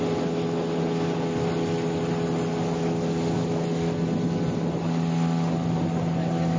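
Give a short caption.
Small boat's engine running at steady cruising speed, a loud even drone over the hiss of rushing water and wind.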